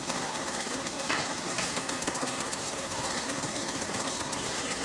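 Truck-mounted borewell drilling rig's engine running steadily under a dense mechanical rattle, with a brief high squeak about a second in.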